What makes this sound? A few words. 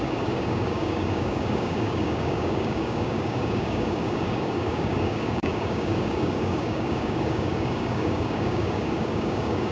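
rushing noise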